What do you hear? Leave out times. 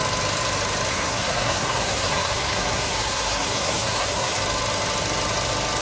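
A machine running steadily: an even drone with a low hum and several steady higher tones.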